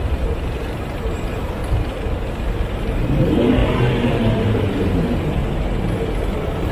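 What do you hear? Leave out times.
City street traffic: a steady low rumble of road noise.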